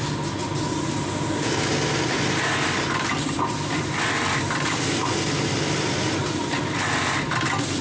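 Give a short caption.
Quris bowl-fed automatic button-sewing machine stitching buttons onto a garment: rapid machine stitching with clicks, broken by a few brief lulls, over a steady hum.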